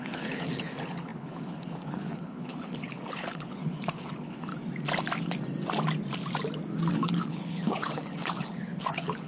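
Water splashing and sloshing beside a kayak's hull as a hooked bream thrashes at the surface, with a run of short, sharp splashes in the second half.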